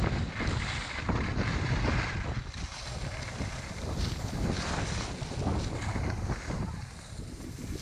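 Wind buffeting the microphone of a skier moving downhill, a loud low rumble, with the hiss and scrape of skis sliding and turning on snow.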